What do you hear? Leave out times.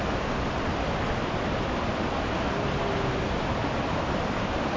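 Steady rush of water tumbling over boulders in a shallow rocky river, with the roar of a high waterfall upstream.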